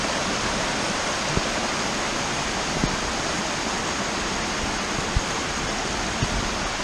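Small waterfall cascading down a rock slab: a steady, even rush of falling water.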